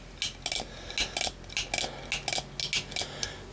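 Heritage Barkeep single-action revolver's hammer being cocked and let down again and again with the cylinder out: a run of light metal clicks, about four a second, some in quick pairs. The action has just been lubricated with CLP and works pretty slick.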